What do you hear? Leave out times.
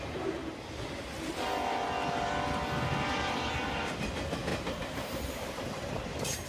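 Freight train rolling past close by.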